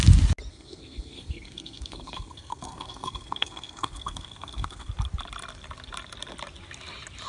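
Tea poured from a metal teapot into a ceramic mug, a thin stream trickling in quietly. It follows a loud rush of noise that cuts off under half a second in.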